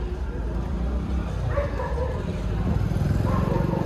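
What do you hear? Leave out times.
Busy street ambience.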